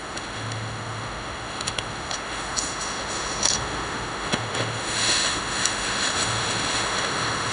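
Cat crunching dry kibble from a plastic tub, small irregular clicks with one sharp click about three and a half seconds in. Over the last few seconds a soft rustling hiss as the tub is tipped and the kibble spills onto the concrete.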